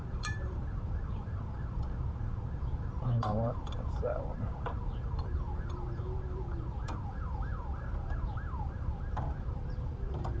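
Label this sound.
siren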